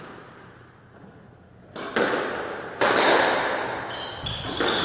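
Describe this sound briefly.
Squash rally: sharp cracks of the ball off rackets and walls, each ringing out in the court, with shoes squeaking on the wooden floor.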